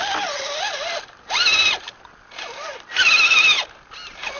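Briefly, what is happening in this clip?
Electric motor and gearbox of a scale RC crawler truck whining as it is driven through mud. The pitch rises and falls with the throttle, in stop-start bursts with short breaks between them.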